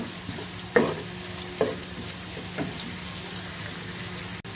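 Sliced onions sizzling in hot oil in a wok as they fry toward golden, stirred with a wooden spatula that scrapes and knocks against the pan about three times.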